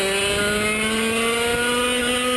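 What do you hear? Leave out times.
Arisco 100cc two-stroke kart engine running hard on track, its pitch climbing on the straights and dropping as the kart slows for each corner, several times over.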